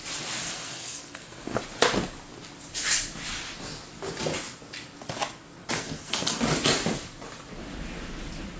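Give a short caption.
Packaging being handled: crinkling plastic wrap and irregular sharp clicks and knocks of cardboard as sealed trading card hobby boxes are unwrapped and opened.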